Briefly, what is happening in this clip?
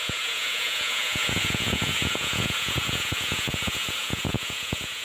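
Water poured slowly into a pot of rice browned in hot oil, hissing and sizzling steadily as it flashes to steam, with many sharp pops and crackles throughout.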